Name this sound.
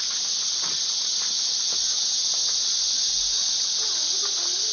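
insects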